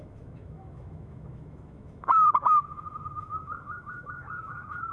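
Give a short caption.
Local-strain zebra dove (perkutut) calling.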